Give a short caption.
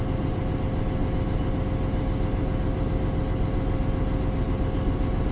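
Diesel engine of an SNCF X 73500 railcar idling while stationary, heard from inside the driver's cab: a steady rumble with a constant hum.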